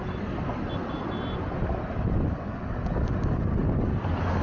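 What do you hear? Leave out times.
Steady road traffic noise from vehicles passing on the road alongside.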